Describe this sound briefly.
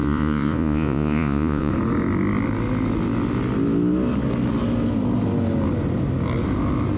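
Dirt bike engines at full throttle in a race: the nearest engine's pitch rises and falls again and again as it accelerates and shifts gears, with other dirt bikes in the pack around it.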